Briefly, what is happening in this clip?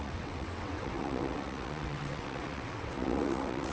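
A low steady rumble.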